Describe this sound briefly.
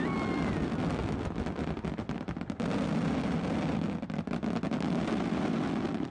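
Aerial fireworks bursting: a dense run of rapid bangs and crackles from exploding shells.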